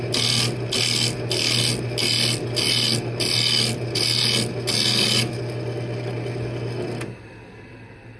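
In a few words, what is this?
wood lathe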